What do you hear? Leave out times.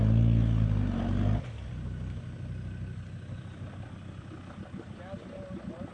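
Land Rover Defender 110's TD5 five-cylinder turbo-diesel working at low speed while crawling up a rocky creek bed through a muddy pool, the revs rising and falling in surges.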